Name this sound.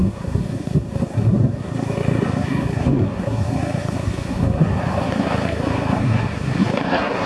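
jet engine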